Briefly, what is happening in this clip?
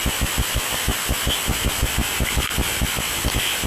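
A sharp click.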